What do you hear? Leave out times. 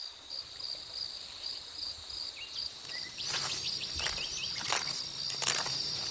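A steady, high-pitched chorus of crickets and other insects.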